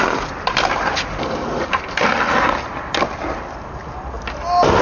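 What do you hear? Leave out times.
Skateboard sounds: urethane wheels rolling on concrete and asphalt.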